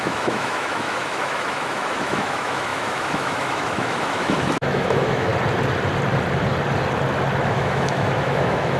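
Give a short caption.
Fast-flowing floodwater rushing across a road, with wind buffeting the microphone.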